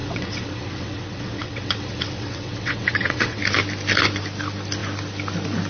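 Small white dog crunching dry kibble: scattered crunches that come thick for about a second and a half past the middle, the loudest near the end of that run.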